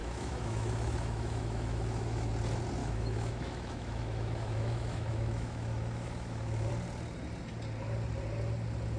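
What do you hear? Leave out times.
Heavy diesel engine running steadily at a low, even speed.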